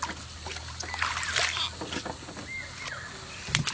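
Water splashing and sloshing in irregular bursts as a hooked eel thrashes at the surface beside a wooden boat, loudest about one and a half seconds in and again near the end.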